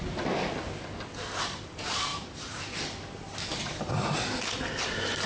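Plastic wrapper of a trading-card multipack rustling and crinkling in short bursts as it is opened by hand and the packs pulled out, with one sharp click about half a second in.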